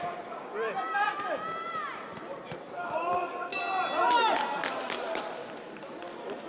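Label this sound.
boxing match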